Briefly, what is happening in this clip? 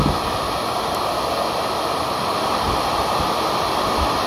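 Hot air gun running steadily, its fan blowing a continuous hiss of air as it heats a chainsaw crankshaft bearing to about 130 degrees for a shrink fit onto a frozen shaft.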